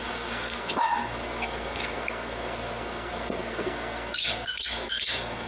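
Small terrier giving a quick run of short, high barks about four seconds in, in play over a tennis ball, asking for it to be thrown. A single sharp tap about half a second in.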